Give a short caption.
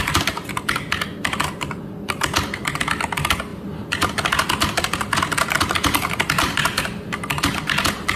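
Typing on a NuPhy Air75 low-profile mechanical keyboard with PBT keycaps.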